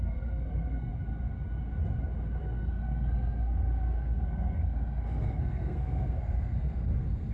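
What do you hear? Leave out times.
Running sound inside a JR East E217 series Green Car travelling at speed: a steady rumble of wheels on rail with a thin steady whine above it.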